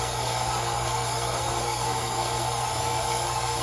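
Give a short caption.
3/4 HP residential well jet pump motor running steadily with a constant low hum, building water pressure toward its cut-out point of about 50 psi.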